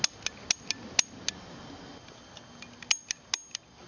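A gun's trigger clicking on an empty chamber as it is dry-fired: six sharp clicks at about four a second, then a pause and four quicker clicks near the end. The clicks show that the gun is out of ammunition.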